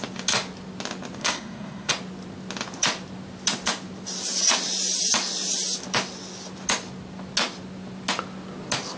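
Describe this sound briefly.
ZVS-driven high-voltage Jacob's ladder (traveling arc) running at about 24 volts.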